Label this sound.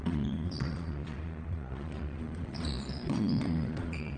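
basketball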